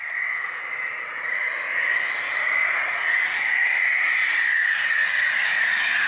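Eurofighter Typhoon's twin EJ200 turbofan engines on final approach: a high jet whine over a rushing roar, growing steadily louder as the jet closes in.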